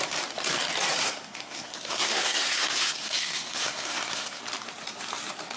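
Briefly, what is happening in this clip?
Crumpled newspaper being stuffed and pressed down by hand into a foam-lined shipping box.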